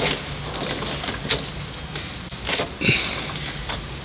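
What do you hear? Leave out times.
A zip tie being fastened around ribbed plastic coolant hoses by hand.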